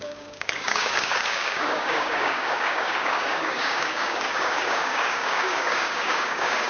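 Audience applause: a few first claps, then full, steady applause from about half a second in, right after the string orchestra's piece ends.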